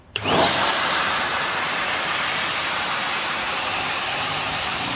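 Compressed air blasting from a blow-gun nozzle onto a wet wheel and tyre to dry them: a steady hiss that starts suddenly about a third of a second in.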